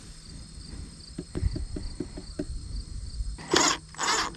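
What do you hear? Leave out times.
DeWalt cordless driver running in three short bursts, the last one longer, as it backs the screw out of a wooden nest box's roof. Crickets and other insects buzz steadily underneath, and a few soft knocks come from handling just before.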